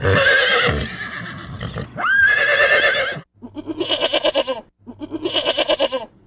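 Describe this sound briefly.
Sheep bleating.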